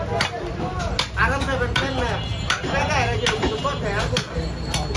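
Butcher's cleaver chopping beef on a round wooden block: seven sharp chops at a steady pace, about one every three-quarters of a second. Voices talk in the background.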